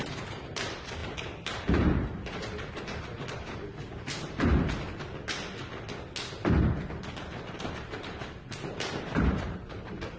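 Live percussion playing: deep drum-like thumps about every two and a half seconds, over a run of sharp taps and stick-like strikes.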